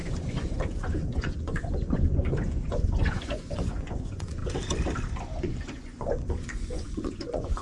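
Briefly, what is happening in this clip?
Wind rumbling on the microphone and water lapping against a small boat's hull.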